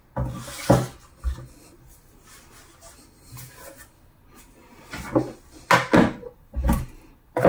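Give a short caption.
Hands handling an Anker 675 USB-C docking station and laying its power adapter and cables on it over a wooden desk: irregular knocks, clunks and rubbing.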